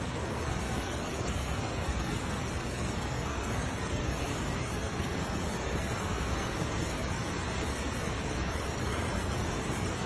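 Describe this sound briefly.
Fast floodwater rushing down a street: a loud, steady rushing noise that never lets up, cutting in and out abruptly.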